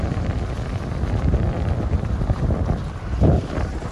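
Wind buffeting the microphone over the low rumble of an off-road vehicle on the move, with a thump about three and a half seconds in.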